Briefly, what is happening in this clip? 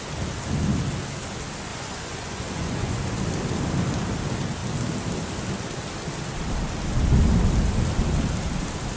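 Steady rain falling.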